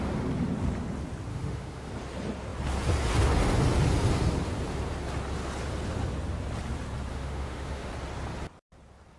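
Ocean waves and surf washing, a steady rushing noise that swells about three and a half seconds in, then drops suddenly to a faint hiss near the end.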